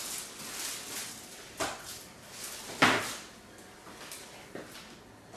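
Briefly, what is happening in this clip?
Packing being handled in a cardboard box: plastic-wrapped chair parts and foam sheets rustle, broken by a few sharp knocks and thumps.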